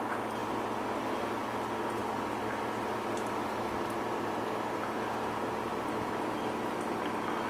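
Water trickling steadily down inside a PVC vertical hydroponic tower, kept flowing by its recirculating pump.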